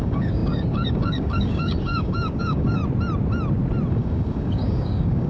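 A gull calling a rapid run of about fifteen repeated notes, each rising then falling in pitch, over loud steady wind and surf noise. A higher, shorter call comes about four and a half seconds in.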